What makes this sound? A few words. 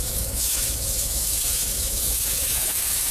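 gas brooder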